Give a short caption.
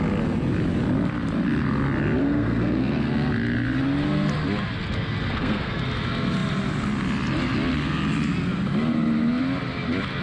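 Off-road dirt bike engine revving hard, its pitch repeatedly climbing and dropping as the throttle opens and closes, over a steady rushing noise.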